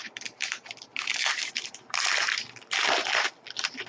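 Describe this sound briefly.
A foil trading-card pack wrapper crinkling and tearing as it is opened by hand. It comes in a series of short crackly bursts.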